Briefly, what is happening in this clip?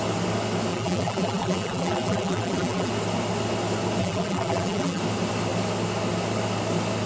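A steady low machine hum with an even hiss over it, unchanging throughout.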